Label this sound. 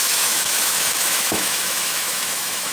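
frying food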